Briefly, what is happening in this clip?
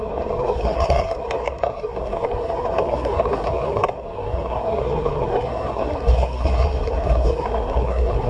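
Steady wind rush and road rumble on a handlebar-mounted camera while cycling, with scattered rattles and knocks as the bike rolls over cracked asphalt.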